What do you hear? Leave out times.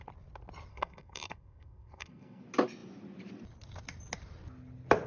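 Scattered clicks, scrapes and knocks of plastic and metal engine parts being handled: ignition coils and their connectors going back in and the plastic engine cover being set in place.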